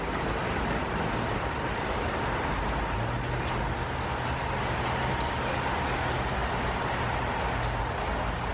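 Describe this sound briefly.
Steady city street traffic noise.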